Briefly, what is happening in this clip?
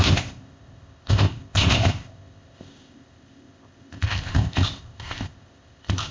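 Olivetti Lettera 32 manual typewriter being typed on: keys striking in runs of clacks, broken by short pauses.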